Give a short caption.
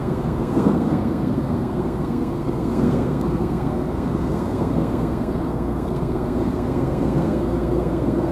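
Steady low rumble of a small coastal tank ship's diesel engine as it motors past.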